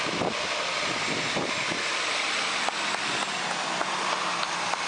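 Freightliner box truck's diesel engine running steadily at low speed as the truck rolls past close by.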